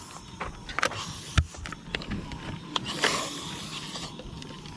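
Gear being handled by hand: scattered clicks and knocks, and about three seconds in a rustling hiss lasting about a second.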